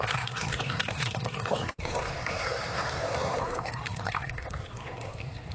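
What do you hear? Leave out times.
Water sloshing and splashing in a plastic basin as hands scrub a whole plucked chicken.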